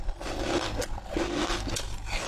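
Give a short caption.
Ice being bitten and chewed: a dense run of sharp crunches and crackles from a thin frozen slab.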